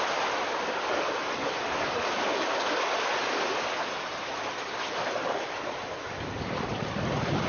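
Waves washing and wind blowing across the harbour water, swelling and easing every second or two. Low wind buffeting on the microphone comes in near the end.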